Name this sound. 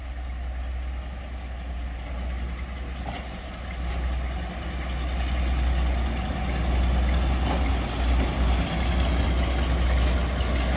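diesel locomotive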